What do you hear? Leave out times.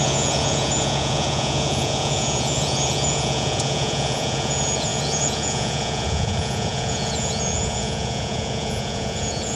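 Farm tractor engine running under load while driving a rotary tiller and seed drill through soil.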